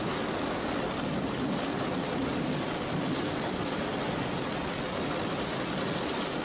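Steady rain recording: an even hiss of rainfall, with a low rumble swelling briefly near the end.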